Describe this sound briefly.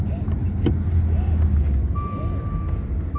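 Interior sound of a Maserati sedan being driven slowly: a low engine and road rumble that swells and eases.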